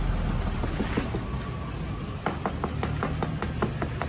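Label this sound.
kitchen utensils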